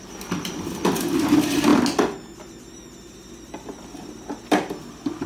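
Plastic wheels of a toddler's push-along toy car rolling and rattling over a wooden floor for about two seconds, ending in a few sharp clicks. Then a few light plastic knocks, one sharp knock near the end.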